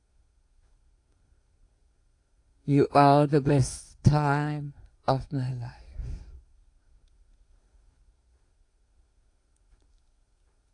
Sound effects > Human sounds and actions
For free. I think i could do this.